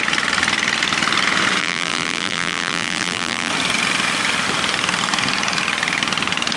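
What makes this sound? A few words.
boat engine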